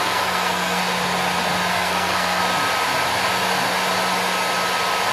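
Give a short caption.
Bosch electric heat gun running steadily, blowing hot air to shrink heat-shrink tubing over a cable splice: an even rush of air with a steady low hum beneath it.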